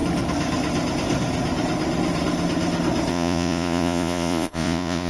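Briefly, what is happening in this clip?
Tea-grading and stalk-separating machinery in a black tea factory running steadily, a constant mechanical drone as the finished tea is sorted into grades.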